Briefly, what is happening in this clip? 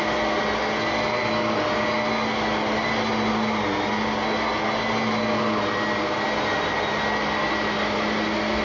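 Upright vacuum cleaner running steadily with a constant motor whine.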